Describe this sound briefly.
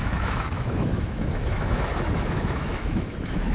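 Wind buffeting the microphone: a loud, gusty rumble and rush with no clear pitch.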